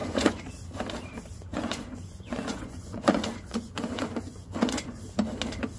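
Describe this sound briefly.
Sewer inspection camera cable being reeled back out of a mainline pipe.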